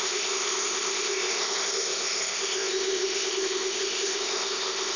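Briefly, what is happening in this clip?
Dremel rotary tool running at high speed with a sandpaper flap-wheel bit, sanding paint off a motorcycle frame tube. Its steady whine wavers slightly in pitch as the bit is pressed and moved, over a gritty abrasive hiss.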